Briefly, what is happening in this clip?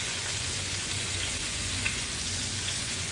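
A whole masala-coated, stuffed fish frying in hot coconut oil in a non-stick pan: a steady, even sizzle as it sears on high heat.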